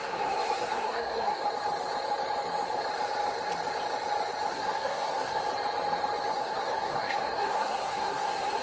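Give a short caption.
Steady high whine over an even mechanical hum from the Huina RC excavator and dump truck, the excavator's electric motors slowly working its arm.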